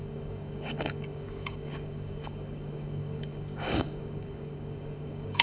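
Metal spoon scraping and clinking in a ceramic bowl of cereal and milk, with a slurp from the tipped-up bowl about four seconds in and one sharp clink near the end, over a steady low hum.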